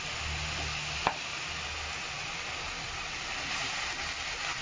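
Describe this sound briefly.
Ginger-garlic-onion masala paste sizzling steadily as it fries in oil in a kadai, stirred with a spatula that scrapes and taps the pan now and then. The masala is being fried down until the oil separates.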